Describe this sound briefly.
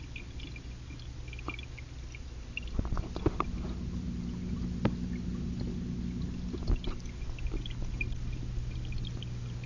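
Running, pouring water in a 100-gallon aquarium over a steady low hum, with scattered knocks and clicks.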